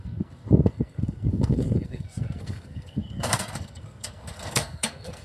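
Low voices with a few short, sharp clicks and clinks from a metal jewellery trunk and trays of silver jewellery being handled.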